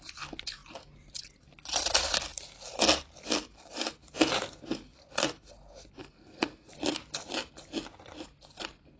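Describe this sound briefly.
Hard crunches of a person biting and chewing frosty chunks of ice, called buckwheat chunks, close to the microphone. The crunches come in a steady run of sharp cracks.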